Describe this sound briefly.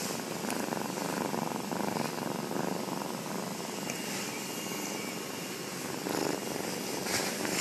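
Kitten purring steadily and faintly, close to the microphone.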